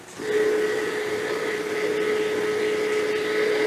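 Revopoint dual-axis turntable's motor whining faintly and steadily as it tilts the platform back level to its home position, starting about half a second in and stopping at the end.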